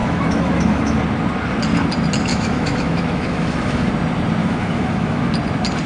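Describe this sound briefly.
Freight train of cement tank wagons rolling past, a steady low rumble with two short clusters of sharp wheel clicks, mixed with street traffic.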